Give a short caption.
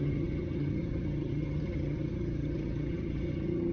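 KTM 990 Adventure S's V-twin engine running as the bike is ridden over a rough dirt track, its pitch rising and falling repeatedly with the throttle. A few short knocks and rattles sound over the engine.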